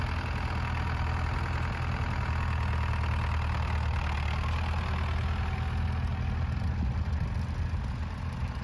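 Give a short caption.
Vintage tractor engine running steadily under load as it pulls a plough.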